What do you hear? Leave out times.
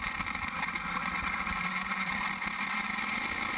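Formula race car's engine running while the car stands still, idling steadily with its speed drifting slowly up and down a little.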